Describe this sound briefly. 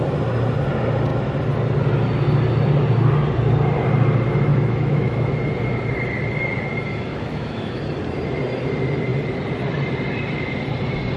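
Diesel-hauled freight train heard from far off: a steady low locomotive engine drone under the rumble of the wagons.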